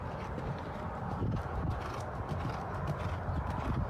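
Hooves of a cantering horse on sand arena footing, with two heavier thuds about one and a half seconds in.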